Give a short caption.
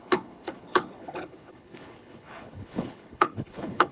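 Clicks and knocks.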